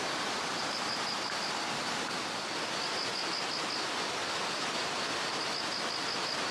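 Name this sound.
insect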